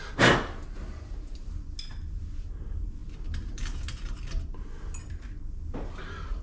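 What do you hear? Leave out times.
Metal clinks and knocks of tools and parts being handled at a valve-seat cutting machine, a handful of separate sharp strikes.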